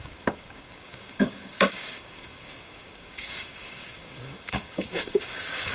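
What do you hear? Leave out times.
Hands handling plastic dolls and dollhouse furniture.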